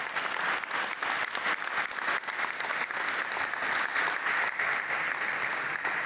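Large audience applauding steadily, many hands clapping in a hall.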